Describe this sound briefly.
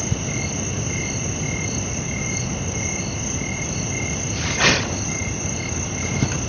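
Crickets chirping steadily as a faint night-time ambience.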